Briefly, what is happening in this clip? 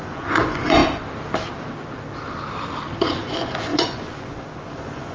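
Metal knife clinking against a ceramic plate as it cuts down through a no-bake strawberry cheesecake. There are about five short clinks.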